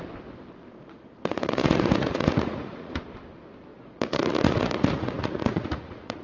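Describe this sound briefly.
Aerial fireworks display.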